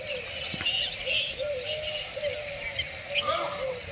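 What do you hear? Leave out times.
Morning chorus of birds chirping: many short, high calls all through, over lower wavering calls.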